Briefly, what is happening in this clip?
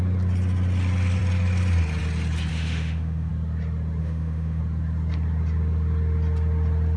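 Caterpillar D8T crawler dozer's diesel engine idling steadily.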